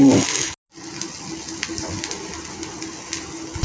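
Dosa frying on a hot tawa, a faint sizzle with a few light clicks, broken by a brief dead gap under a second in; the sizzle comes back louder near the end.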